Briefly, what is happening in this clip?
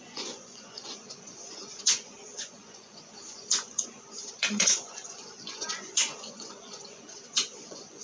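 Close-up chewing of crispy fried egg chicharon chips.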